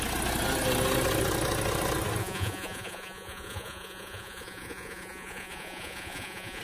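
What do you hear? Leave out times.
Volvo D11 six-cylinder diesel engines of Volvo B11R bus chassis idling.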